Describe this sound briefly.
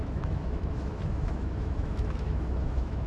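Steady low rumble of outdoor city ambience, with a few faint scattered ticks.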